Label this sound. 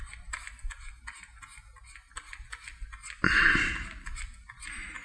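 clicks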